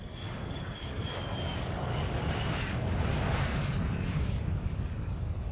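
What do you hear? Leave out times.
Airplane flying past.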